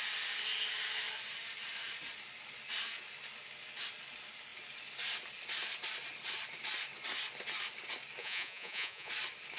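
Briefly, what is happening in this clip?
Battery-powered toy jigsaw running, its plastic mechanism clattering and clicking.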